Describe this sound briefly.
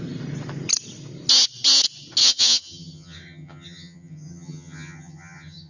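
Black francolin calling.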